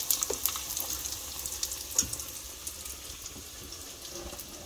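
Homemade yeast donuts frying in a pot of hot oil, sizzling with fine crackles, with a light tap about two seconds in; the sizzle grows fainter in the second half.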